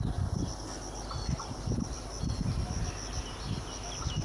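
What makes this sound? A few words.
insect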